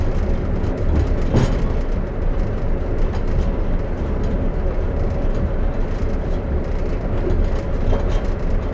Somewhere between Tashkent and Bukhara, Uzbekistan - Night train
the night train!